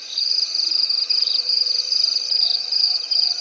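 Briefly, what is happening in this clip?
A chorus of night insects chirping.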